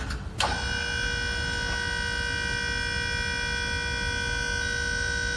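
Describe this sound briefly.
Hydraulic pump of a truck-mounted snow plow whining steadily as the blade is moved.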